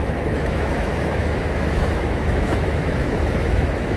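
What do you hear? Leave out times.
Small choppy sea waves washing and lapping steadily onto a sandy beach.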